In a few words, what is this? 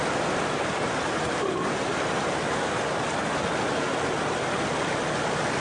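river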